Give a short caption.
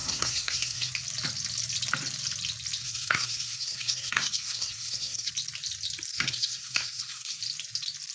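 Oil sizzling steadily in a wok as sliced aromatics are stir-fried, with a metal spatula scraping and clicking against the pan.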